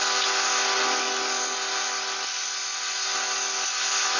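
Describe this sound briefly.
Belt grinder running, its abrasive belt grinding the steel head of a hatchet: a steady motor tone under a high-pitched grinding hiss.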